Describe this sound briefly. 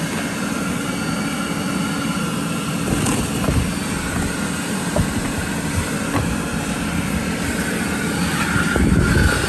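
1969 Electrolux Model 1205 canister vacuum running steadily, its motor and suction heard through the hose as a round dusting brush is worked over car floor carpet. Irregular scrubbing surges and a few sharp knocks of the brush and wand lie on top of the steady motor sound.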